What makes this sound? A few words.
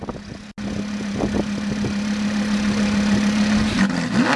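car engine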